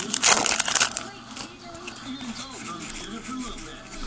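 Foil wrapper of a trading card pack crinkling and tearing as it is opened, with sharp crackles through the first second, the loudest about half a second in, then only soft handling.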